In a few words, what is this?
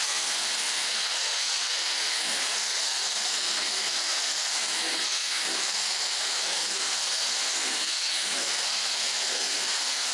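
spray gun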